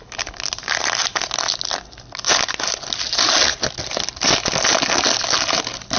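Foil trading-card pack wrapper being torn open and crinkled by hand, in irregular crackling bursts that die away near the end.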